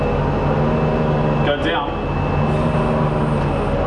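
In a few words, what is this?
forklift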